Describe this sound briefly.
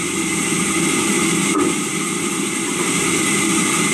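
Sawmill saw running steadily while timber is pushed through it on the saw bench.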